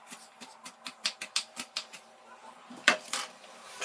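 Kitchen knife dicing onion on a wooden cutting board: a quick run of taps for about two seconds. One louder knock follows about three seconds in.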